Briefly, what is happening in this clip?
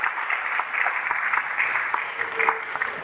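Audience applauding.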